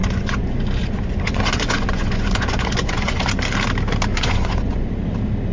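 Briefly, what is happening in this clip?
Steady low hum of an idling car heard from inside the cabin.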